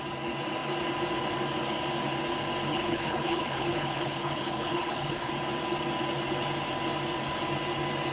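Thermomix TM5 running steadily at speed 5, its motor whining as it mixes water into puréed gazpacho vegetables in the jug.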